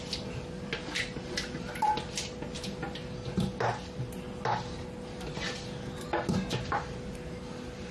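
Metal pans clinking and knocking now and then as a metal tray is tipped against a stainless steel roasting pan and the leftover chile sauce is scraped out onto the meat, with a cluster of knocks about three seconds in and again about six seconds in. A faint steady hum sits underneath.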